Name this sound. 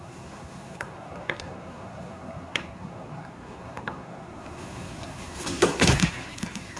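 water tap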